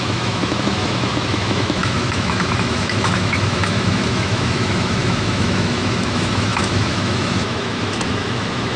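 Wooden stick stirring and clicking against a small metal ladle of frothing dalgona sugar, with a few light taps clustered in the first half. Under the taps runs a steady low rumble.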